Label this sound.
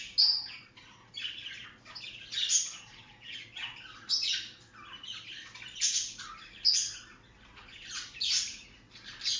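budgerigar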